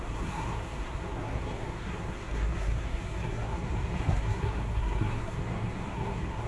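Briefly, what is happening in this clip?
GE CC 206 diesel-electric locomotive running, heard from its cab: its eight-cylinder GE 7FDL diesel gives a steady low rumble, mixed with wheels rolling on the rails and a few faint clicks from rail joints.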